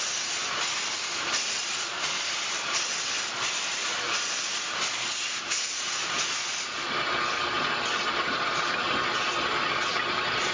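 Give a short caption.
Steam locomotive hissing steadily as steam escapes.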